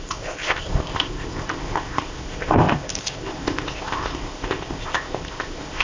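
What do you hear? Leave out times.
Close-miked eating of cream spaghetti.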